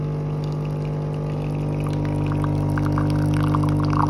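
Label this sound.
coffee machine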